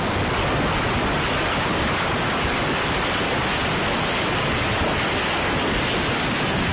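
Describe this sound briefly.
Steady roar of road and wind noise from a vehicle driving at speed, with a faint high whine.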